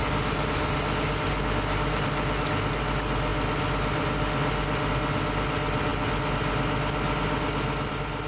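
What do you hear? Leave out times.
Volvo EC210B excavator's six-cylinder diesel engine running steadily under load.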